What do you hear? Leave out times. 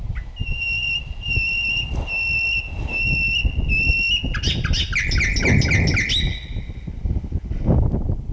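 Gusty wind buffeting the microphone on an exposed hilltop.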